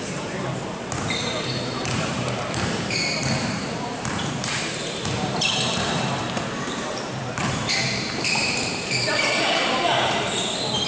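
Basketball game in a gymnasium: the ball bouncing on the court and many short, high-pitched sneaker squeaks, over the talk and calls of players and spectators, echoing in the large hall.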